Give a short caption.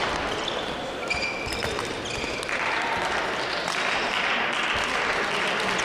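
Badminton rally sounds in a sports hall: sharp cracks of rackets striking the shuttlecock and thuds of players' footfalls on the court floor.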